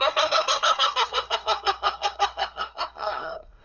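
A man laughing hard and high-pitched in a rapid run of ha-ha bursts, about seven a second, that trails off near the end.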